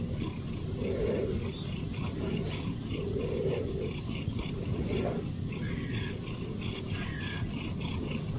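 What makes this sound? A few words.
cat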